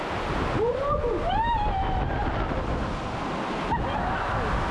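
Water rushing under a raft sliding down a ProSlide Tornado funnel water slide, a steady loud wash. Riders yell and whoop over it, cries that rise and fall in pitch about a second in and again near four seconds.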